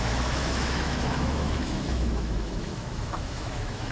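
Vehicle engines idling and creeping in stopped traffic, a steady low hum that fades about two and a half seconds in, with wind noise on the microphone.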